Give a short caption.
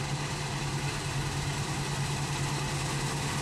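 Claas Lexion 670 combine harvester running while harvesting wheat, a steady engine-and-machinery hum that grows louder as the combine approaches and passes close by.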